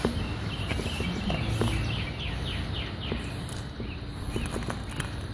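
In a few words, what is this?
bird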